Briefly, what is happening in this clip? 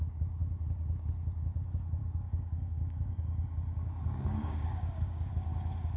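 Steady low engine rumble throughout.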